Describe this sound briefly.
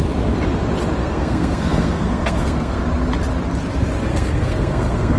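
Scania truck's engine idling steadily, with scattered light clicks.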